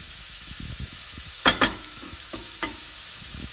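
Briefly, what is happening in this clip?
Chicken pieces and sliced onions frying in olive oil in a stainless steel pan: a steady sizzle.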